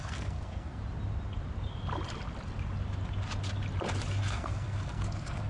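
A hooked bass splashing at the water's surface as it is fought to the bank: several short splashes, the loudest about four seconds in.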